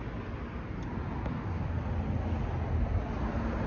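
Outdoor background noise: a steady low rumble with a hiss above it, typical of road traffic, growing louder toward the end.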